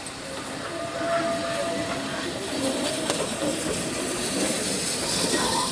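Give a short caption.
Steam locomotive approaching and passing.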